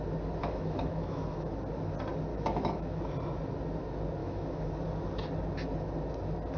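A ceramic casserole dish knocking and scraping on a toaster oven's wire rack as it is lifted out with oven mitts: a few light clicks and one louder clunk about two and a half seconds in, over a steady low hum.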